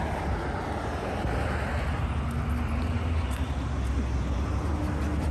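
Steady low outdoor rumble, like distant traffic or wind on the microphone, with a faint hum through the middle.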